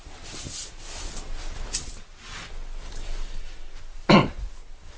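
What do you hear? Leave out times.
Rustling and swishing of a long wool greatcoat being swung on over another coat and pulled into place.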